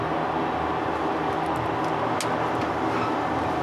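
Steady background hiss and low hum, with a single sharp metallic click about two seconds in from the stainless steel watch bracelet or its butterfly clasp being handled.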